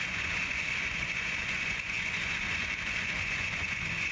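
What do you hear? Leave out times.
A sport motorcycle riding at road speed.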